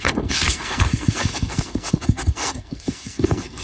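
A pet sniffing close to the microphone in a few short bursts, among many soft taps and knocks.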